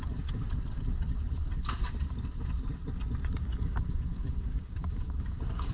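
A boat's engine running steadily with a low rumble, with a few light knocks and clatter on top, the clearest about two seconds in and near the end.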